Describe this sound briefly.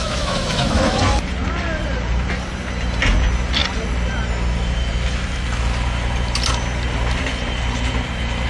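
Steady low engine rumble of heavy machinery at the site, with people talking and three sharp knocks.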